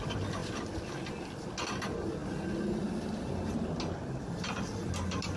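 Sawmill band saw blade handled and set into a blade sharpener's clamp and guide: scattered metallic clicks and rattles, a cluster about one and a half seconds in and several more near the end.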